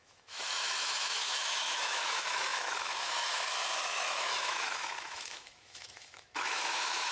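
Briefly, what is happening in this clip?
Harbor Freight electric chainsaw running and cutting into a fallen sapling in two runs.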